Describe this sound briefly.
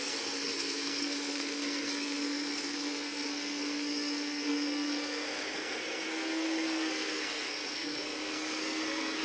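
Electric coffee grinder running steadily, grinding coffee beans fine. Its motor hum wavers slightly in pitch.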